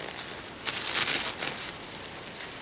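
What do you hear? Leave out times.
Long green rubber gloves being pulled on over leather gloves.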